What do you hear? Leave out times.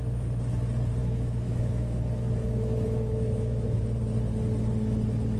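Truck engine droning steadily, heard inside the cab while cruising on the highway, with road noise underneath.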